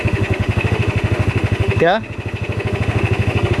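Yamaha Mio scooter's single-cylinder four-stroke engine idling with steady, rapid, even exhaust pulses, its vacuum carburettor opened and the diaphragm rising and falling at idle. The mechanic puts this down to air leaking past a worn, loose slide bore, which also makes the revs slow to drop back to idle.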